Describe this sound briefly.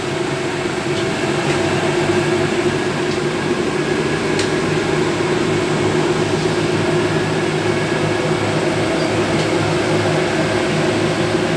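Suzuki 250 HP four-stroke V6 outboard motors running a speedboat under way, a loud, steady engine drone over the rush of water and spray.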